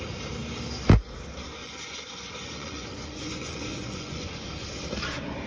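Cutting torch hissing steadily as it burns a washer off a suspension bushing bolt. One sharp pop comes about a second in, and the hiss eases off near the end.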